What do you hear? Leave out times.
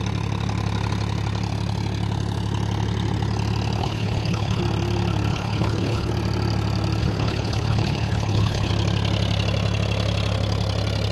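Powertrac Euro 50 tractor's three-cylinder diesel engine running steadily at about 1500 rpm in third gear low range, pulling a 6-foot rotavator through wet paddy mud. It grows steadily louder as the tractor comes closer.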